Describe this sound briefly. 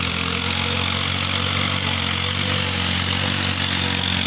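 Tractor diesel engine running steadily while its cage wheels churn a flooded paddy field.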